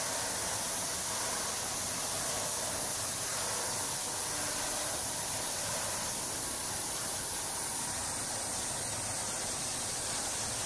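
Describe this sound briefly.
Industrial plastic crusher (bottle granulator) running: a loud, steady mechanical whirr with a strong hiss on top.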